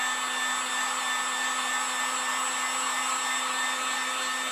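Heat gun running steadily, a rush of blown air with a constant motor whine, drying a freshly wiped coat of PVA release agent.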